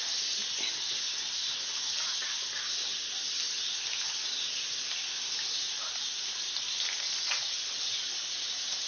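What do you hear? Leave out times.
Steady hiss throughout.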